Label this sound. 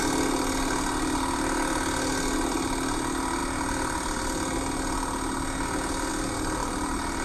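impact driver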